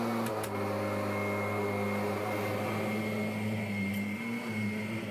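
2017 Kirby Avalir upright vacuum cleaner running on carpet: a steady motor hum with a thin high whine. It has sat unused for several months and still runs.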